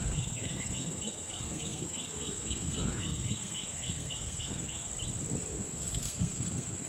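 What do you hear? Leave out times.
Insects droning steadily on one high pitch.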